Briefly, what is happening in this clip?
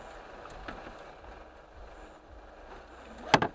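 Low, steady hum of street traffic heard from inside a stopped car.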